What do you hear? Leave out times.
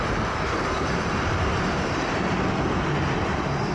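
Big Thunder Mountain Railroad's mine-train roller coaster rumbling along its track, heard from on board.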